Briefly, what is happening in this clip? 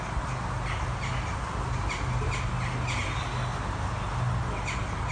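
Jackdaws calling.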